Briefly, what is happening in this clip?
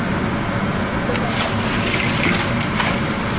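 Wooden paddles knocking and scraping in a large steel bowl as fried chicken is tossed in sticky sauce.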